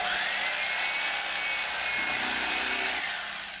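Electric carving knife running, its reciprocating blades sawing through a sandwich loaf of Italian bread. It switches on abruptly just after the start, runs steadily with a high whine, and winds down near the end.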